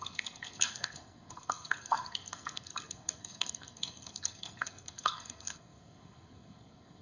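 Wire balloon whisk beating raw eggs in a glass bowl: quick, irregular clinking of the wires against the glass mixed with wet sloshing of the egg. It stops about five and a half seconds in, leaving faint room tone.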